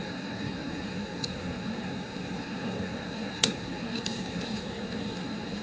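Precision screwdriver bit clicking against a small Torx screw as it is turned into the back spacer of a Paramilitary 2 folding knife. There is one sharp click about three and a half seconds in and a few faint ticks after it, over a steady low room hum.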